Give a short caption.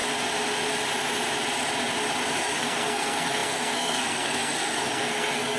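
A Boeing 737-500's CFM56 turbofan jet engines running steadily: a loud, even rush with a high whine over it.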